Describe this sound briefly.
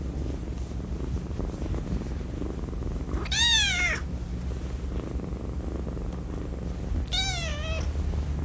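Small kitten meowing over and over.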